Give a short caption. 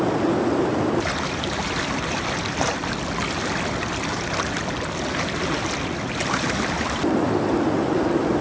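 Shallow river riffle rushing steadily around a wading angler.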